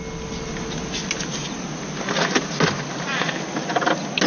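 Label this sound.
impact wrench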